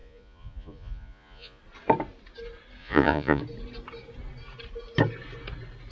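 Sticks of firewood knocking and clattering against each other and the oven floor as they are laid into a wood-fired village oven: a handful of sharp wooden knocks, the loudest near the end.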